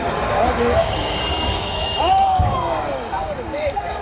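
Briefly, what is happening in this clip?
Basketball game play heard from the stands: sneakers squeaking in short chirps on the hardwood court and the ball bouncing, over a steady murmur of crowd voices in a large arena.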